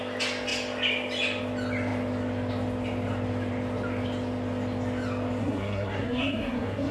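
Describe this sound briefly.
Budgerigars chirping.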